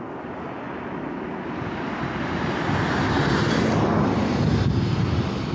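A car passing by: a rushing noise that builds for about four seconds, peaks, then fades away, with wind buffeting the microphone.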